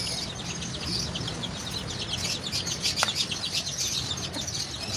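Small birds chirping continuously, a dense run of many quick, high chirps, with one brief click about three seconds in.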